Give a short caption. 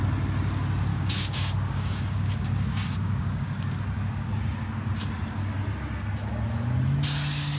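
Gravity-feed air spray gun laying down epoxy primer in short trigger pulls.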